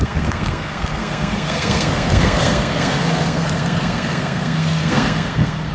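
A motor vehicle passing on the street, its engine drone building from about one and a half seconds in and fading away near the end. A few low knocks sound at the start.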